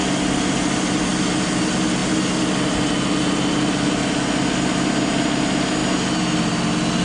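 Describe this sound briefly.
Wood-Mizer LT35 portable bandsaw mill running, its engine steady while the band blade saws lengthwise through a Douglas fir log.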